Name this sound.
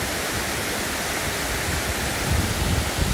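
waterfall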